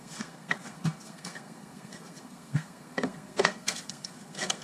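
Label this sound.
pry bar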